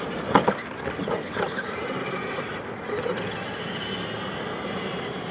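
Electric RC monster trucks racing on dirt: a steady high motor whine with tyre and gear noise, growing stronger in the second half. A couple of sharp knocks about half a second in.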